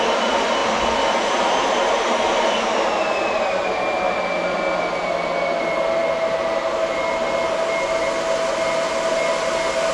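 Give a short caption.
Old water heater tank draining fast.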